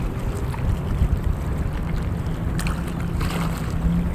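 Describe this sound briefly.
Steady low rumble with a faint, even hum of a boat motor running, over light wind and water noise.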